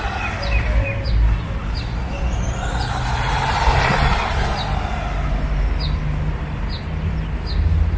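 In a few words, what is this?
vehicle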